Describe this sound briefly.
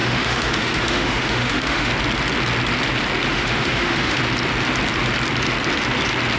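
HO-scale model freight train, a pair of MRS diesel locomotives hauling sulfur wagons, rolling past close by: a steady rushing rumble of wheels on track with many fine clicks.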